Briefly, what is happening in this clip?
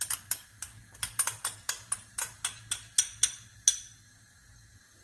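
A spoon clicking against a small glass bowl as béchamel is scraped out of it into a frying pan.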